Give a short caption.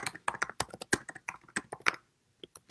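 Typing on a computer keyboard.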